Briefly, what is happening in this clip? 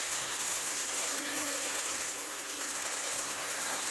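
KATO N-gauge model trains running on plastic viaduct track: a steady mechanical whir of the small motors and wheels on the rails, with a high hiss and a faint whine that wavers in pitch.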